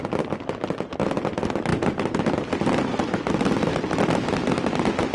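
Fireworks display: a dense, rapid run of crackling bangs from many shells bursting at once. It grows louder about a second in.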